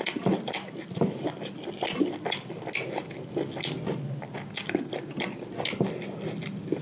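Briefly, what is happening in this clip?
A person chewing and biting food close to the microphone.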